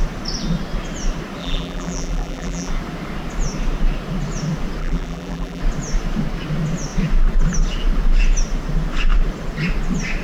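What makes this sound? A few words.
bird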